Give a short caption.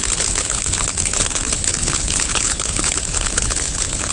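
Steady rain falling, a dense, even patter of fine crackling drops.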